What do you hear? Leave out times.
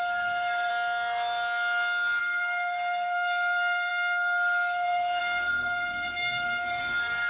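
Federal Signal 2001-SRN rotating electromechanical warning siren sounding its steady 'alert' signal: one loud, unwavering pitch, swelling and fading slightly as the horn turns.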